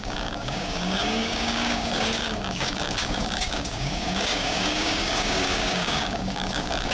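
Jeep Grand Cherokee engine revving hard on a rough dirt track, heard inside the cabin. Its pitch rises and falls several times as it accelerates and shifts. Frequent knocks and rattles come through over the engine and track noise.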